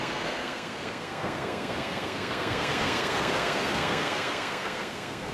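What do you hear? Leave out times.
Ocean surf breaking over a rocky shore.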